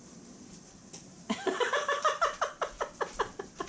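A person laughing hard: a run of quick, pitched "ha" pulses, about five a second, starting about one and a half seconds in.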